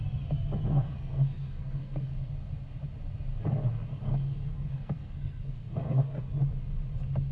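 Steady low drone of a car driving on a wet highway, heard from inside the cabin, with irregular short swishes and knocks over it.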